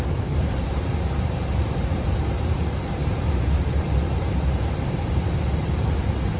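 Steady cockpit noise of an airplane in flight: a constant low rumble of airflow and engines with a hiss over it, heard from the flight deck.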